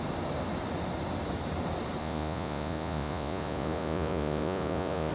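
Steady rushing noise of a refuelling tanker in flight, heard from inside the boom operator's compartment. Engine and airflow noise run unbroken with no distinct events, getting a little louder about two-thirds of the way in.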